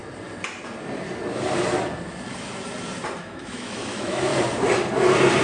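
Industrial single-needle sewing machine stitching in short runs as fabric is fed under the needle, with a sharp click under half a second in and a steadier run over the last part.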